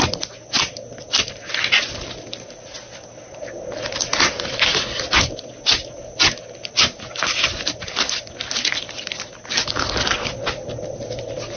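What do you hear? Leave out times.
Glossy slime being stretched, poked and folded by hand: rapid irregular sharp pops and crackles, with a wet tearing sound, coming in clusters with short lulls between.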